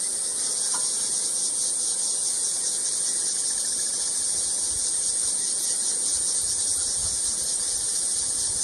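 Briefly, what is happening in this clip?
Steady, high-pitched buzzing of an insect chorus with a fast, even pulse.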